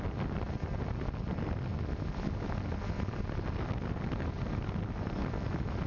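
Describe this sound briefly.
DJI Phantom quadcopter's electric motors and propellers running with a loud, steady buzz. The pitch wavers and swells now and then as the drone manoeuvres.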